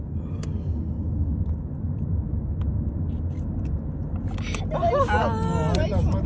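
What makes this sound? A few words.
car interior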